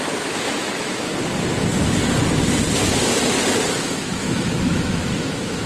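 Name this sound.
ocean waves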